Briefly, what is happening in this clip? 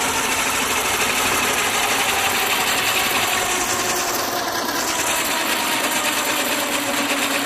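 Burrell double crank compound steam road locomotive running at speed on the road, with a rapid, steady mechanical clatter.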